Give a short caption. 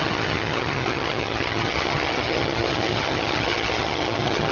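Ride-on miniature railway train running along its track, heard from on board: a steady rolling noise of wheels on the rails with an irregular low rumble.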